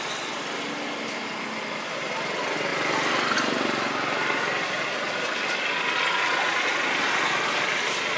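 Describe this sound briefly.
Steady outdoor background noise, swelling and fading a few times, like passing traffic, with faint voices in it.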